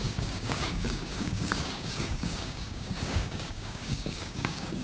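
Whiteboard duster rubbed back and forth across a whiteboard, a soft scrubbing with a few light taps.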